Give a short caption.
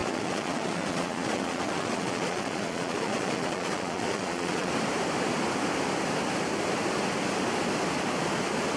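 Large waterfall pouring, a steady, unbroken rush of falling water.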